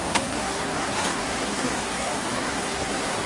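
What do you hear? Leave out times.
A rainforest stream rushing over rocks: a steady wash of running water, with a few brief sharp clicks now and then.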